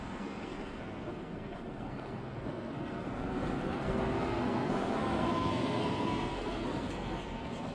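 A city bus driving past: the engine and tyre noise grows over a few seconds, peaks around the middle, then fades, with a faint whine that drops slightly in pitch as it goes by. Steady traffic noise from the road underneath.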